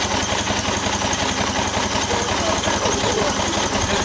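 Large live-steam model showman's engine running stationary under steam, with a rapid, steady exhaust beat over a hiss of steam.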